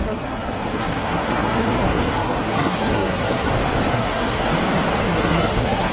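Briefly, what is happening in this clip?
Surf breaking and washing up the beach.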